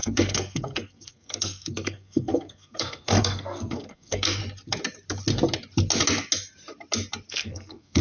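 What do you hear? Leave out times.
Screwdriver driving screws through a metal angle bracket into chipboard: irregular short clicks, scrapes and creaks of the tool, screw and bracket.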